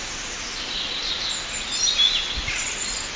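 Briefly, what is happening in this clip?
Several small birds chirping and twittering: short, high calls in quick, overlapping runs over a faint hiss.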